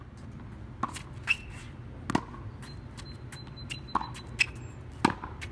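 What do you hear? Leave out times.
Tennis balls being hit back and forth on a hard court: sharp pops of racket strings on the ball and ball bounces, irregularly spaced, some loud and others fainter.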